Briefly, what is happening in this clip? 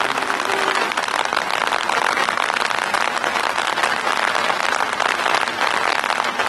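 Steady rain falling, a dense even crackle of countless small drops hitting the water and ground.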